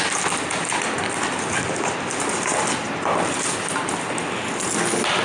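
Cardboard toy box and plastic blaster parts being handled and shifted: scattered light knocks and rustling, with a sharper knock about three seconds in and another near the end.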